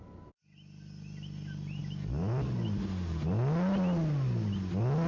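After a brief silence, a car engine fades in idling, then is revved three times, each rev rising and falling in pitch.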